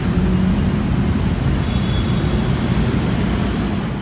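Steady hum of city traffic, an even outdoor background noise with no single vehicle standing out.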